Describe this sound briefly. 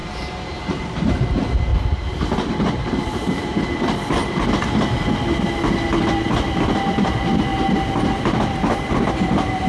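An electric multiple-unit train, a London Overground Class 378, running along the platform.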